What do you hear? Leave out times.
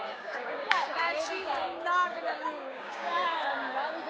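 Many voices talking over one another, a general chatter of conversation.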